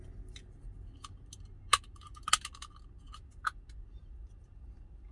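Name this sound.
plastic wrapper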